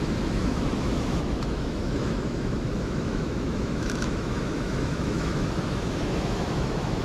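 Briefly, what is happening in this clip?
Ocean surf breaking on a boulder shoreline: a steady, continuous rush of waves, with wind buffeting the microphone.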